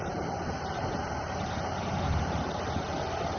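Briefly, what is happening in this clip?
Diesel farm tractor engine running steadily at low revs.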